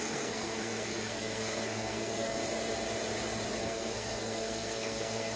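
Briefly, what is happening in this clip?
Steady hiss with a constant low hum underneath, unchanging and without any distinct sounds.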